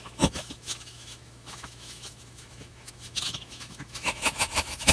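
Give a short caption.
A carving knife cutting and shaving a small wooden lure blank: the blade scrapes and clicks through the wood in quick irregular strokes that come in bursts with short pauses.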